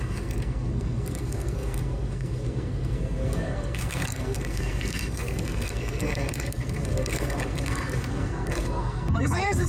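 Restaurant room tone: a steady low hum with faint background chatter and a few light clicks. Near the end a louder voice comes in.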